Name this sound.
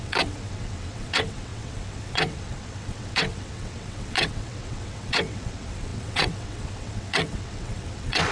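clock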